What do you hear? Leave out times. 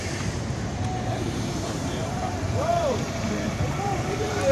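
Steady low rumble of street traffic.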